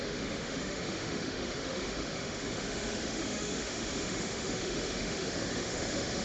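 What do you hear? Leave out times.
Boeing 777's jet engines running at taxi power.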